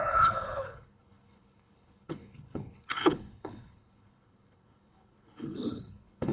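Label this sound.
rooster, circuit board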